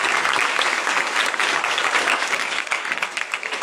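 Audience applauding: many hands clapping at once, slowly thinning out near the end.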